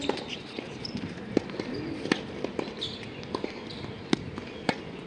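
Tennis ball struck by rackets and bouncing on a hard court during a rally: a string of sharp pops a second or so apart, with the players' footsteps on the court.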